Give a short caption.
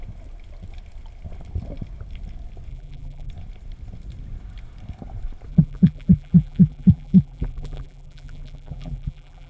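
Underwater sound picked up by a camera in its housing during a breath-hold spearfishing dive over sand.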